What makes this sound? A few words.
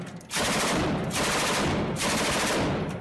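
gunfire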